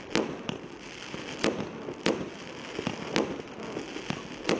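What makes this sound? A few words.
firework cake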